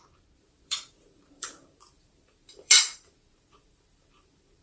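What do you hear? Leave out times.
Eating at a ceramic plate: about six short scrapes and clinks as a spoon and fingers work rice and food on the plate.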